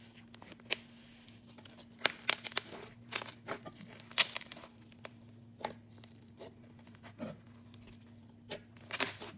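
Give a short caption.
Thick fluffy slime being kneaded and squeezed by hand, giving scattered sticky crackles, bubble pops and crunches.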